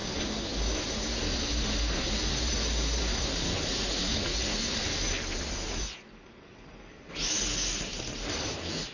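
Petrol string trimmer running as a steady, loud hiss, dropping away abruptly for about a second about two-thirds of the way through before coming back.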